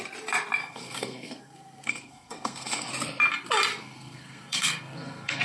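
Small stainless-steel bowl clinking on a tabletop as it is handled and the parrots get at it: a string of sharp metallic clinks, irregularly spaced, each with a short ring.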